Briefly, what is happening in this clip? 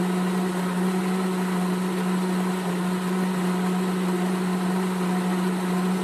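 Small electric motor of a homemade miniature hopper-fed machine running with a steady hum at one constant pitch.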